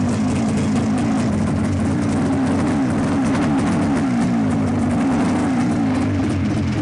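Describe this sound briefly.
Buran 640 snowmobile's two-cylinder two-stroke engine, started cold on the choke. A few short knocks and one brief rasp are heard first.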